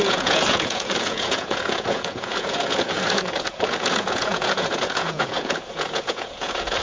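Steady rush of a river, with scattered light knocks and clicks from wooden deck boards and rope being handled.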